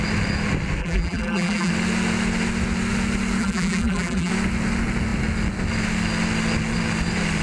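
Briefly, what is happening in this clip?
Hobby tricopter's three electric motors and propellers droning steadily in a hover, heard from a camera mounted on the craft, over a steady rushing hiss.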